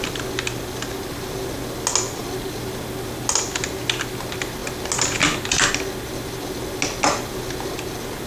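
Scattered computer keyboard keystrokes and clicks, singly and in small clusters with pauses between, over a faint steady hum.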